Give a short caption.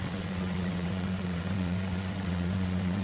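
Diesel engine and running machinery of a Kubota rice combine harvester, working steadily as it cuts its way through standing rice.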